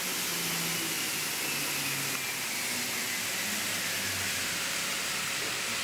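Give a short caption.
Timesaver Speedbelt wide belt sander with a 20 hp motor, its sanding head and conveyor feed belt running with a loud, steady whir and hum.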